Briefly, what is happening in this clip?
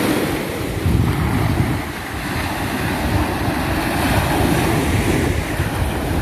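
Small sea waves breaking and washing up a sandy beach.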